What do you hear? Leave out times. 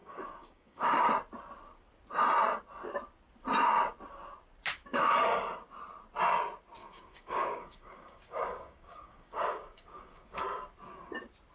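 A man panting hard from exertion.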